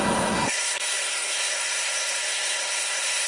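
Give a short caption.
Pulsed TIG welding arc from a BlueArc 200STI DC inverter welder set to a high pulse rate: a steady hiss with thin, high-pitched tones, opening with a sharp click as the arc strikes.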